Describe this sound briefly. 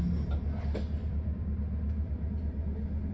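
City bus heard from inside the cabin: its engine runs with a steady low hum and rumble while the bus sits.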